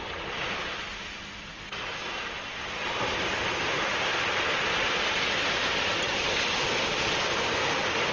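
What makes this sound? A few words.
ocean waves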